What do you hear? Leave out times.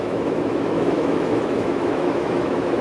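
Steady, even background hiss of room noise, with no distinct events.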